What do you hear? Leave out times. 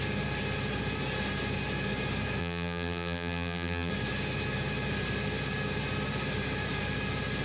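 Farm tractor engine running steadily under load while towing and powering a round baler through its PTO shaft, baling hay. A constant drone with several steady higher whines over it, unchanging throughout.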